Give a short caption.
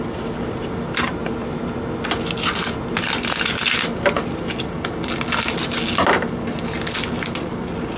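Foil trading-card pack wrappers crinkling and being cut and torn open with scissors, in scattered bursts of crinkling and snipping, over a faint steady hum.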